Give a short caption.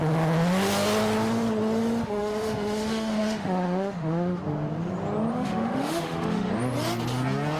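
Modified drift cars sliding past one after another, their engines revving hard and dropping again with the throttle, with tyres squealing through the slides.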